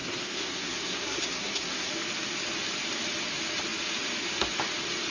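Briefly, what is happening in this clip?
Ground beef and onions sizzling steadily as they brown in a nonstick frying pan.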